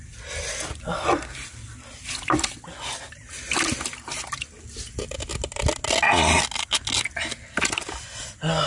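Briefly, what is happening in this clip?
Scattered scrapes, rustles and knocks from hands handling a clay pot fish trap and untying its red cloth cover.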